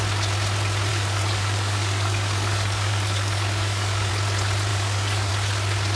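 Steady background hiss over a constant low hum, with faint scattered ticks.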